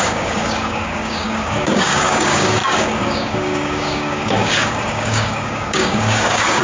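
Metal ladle stirring a thick mass of chickpeas in spiced masala in a large metal cooking pot (degchi): a wet scraping and churning, with about five sharp knocks of the ladle against the pot.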